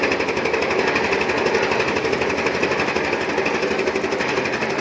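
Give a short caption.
Mini chaff cutter running and chopping green fodder grass as it is fed in: a steady, fast mechanical clatter.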